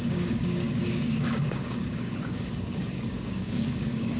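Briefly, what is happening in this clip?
A steady low background hum.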